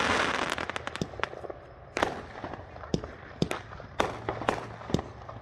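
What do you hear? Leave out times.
Aerial fireworks display.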